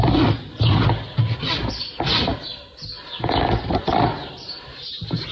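Hoof rasp filing a horse's hoof wall in a series of uneven rough strokes, with a pause about halfway through and two more strokes near three and a half seconds in. The rasp is getting dull.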